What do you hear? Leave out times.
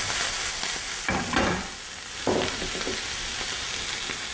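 Chopped rabbit meat sizzling in a cast-iron skillet on a gas stove, with a spatula knocking and scraping in the pan as it is stirred.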